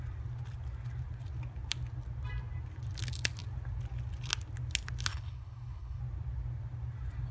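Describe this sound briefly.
Senegal parrot biting and tearing at a peanut shell held in its foot.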